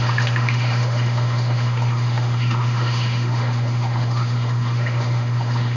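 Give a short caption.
Water draining from a washing machine's drain hose into a black rubber bag in a utility sink, over a steady pump hum.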